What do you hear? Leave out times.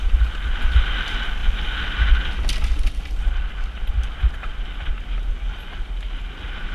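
Mountain bike ridden fast down dirt singletrack, with a low wind rumble on the camera's microphone, tyre noise and scattered knocks from trail bumps.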